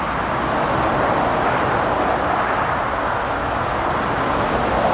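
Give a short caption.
Motorway traffic of lorries and cars passing, a continuous rush of tyre and engine noise that swells and fades as each heavy truck goes by.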